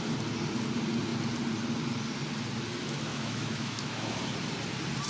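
Steady outdoor background noise: a low rumble with hiss over it, with a few faint clicks and a brief faint chirp about five seconds in.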